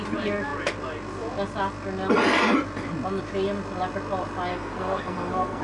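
Indistinct chatter of passengers inside a moving tram, over the tram's steady low hum. There is a sharp click about half a second in, and a cough about halfway through.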